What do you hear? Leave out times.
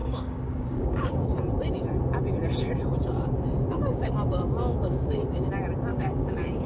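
Steady road and engine rumble inside a moving car's cabin, with a woman's voice sounding on and off over it.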